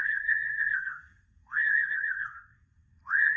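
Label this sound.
parrot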